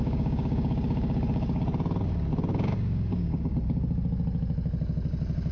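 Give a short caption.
Harley-Davidson motorcycle's V-twin engine idling with its regular firing pulse, given a few short throttle blips along the way.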